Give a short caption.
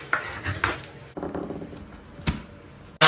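Hand sanding and scraping on a wooden slab, with irregular rubbing strokes and light knocks.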